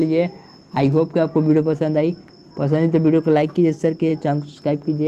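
A man speaking in Hindi in three short stretches with brief pauses, over a faint steady high-pitched whine.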